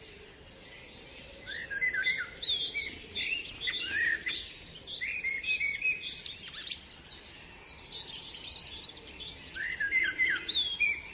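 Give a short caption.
Several songbirds singing together: overlapping chirps, whistled phrases and fast trills, busier in stretches.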